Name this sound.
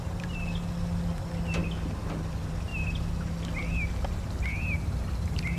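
bird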